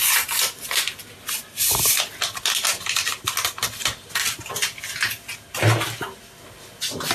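Scattered light clicks, taps and rustles from handling things on a kitchen counter, with a brief soft hiss about one and a half to two and a half seconds in and a dull knock about five and a half seconds in.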